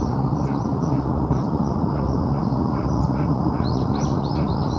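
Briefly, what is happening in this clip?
Small birds chirping in quick series of short high notes, with some falling calls in the latter part, over a steady low background rumble.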